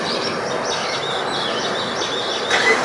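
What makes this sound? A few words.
ambient noise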